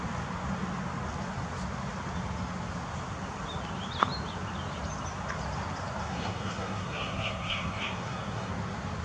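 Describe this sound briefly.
Outdoor ambience.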